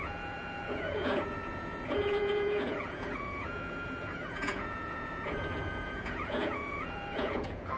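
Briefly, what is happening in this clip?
Stepper motors of a CNC plasma table drive the gantry and torch head through a dry test run with the torch off. They make a whine that jumps between steady pitches as each move changes speed and direction.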